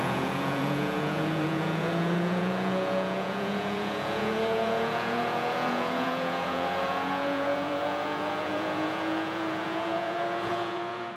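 Toyota GR Supra engine pulling under load on a hub dyno in fifth gear, a ramp test (dyno pull). Its pitch climbs steadily as the revs rise, then fades out near the end.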